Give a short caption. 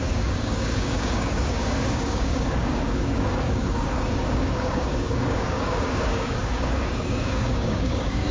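Stadler GTW 2/6 diesel multiple unit running along the line, heard from the driver's cab.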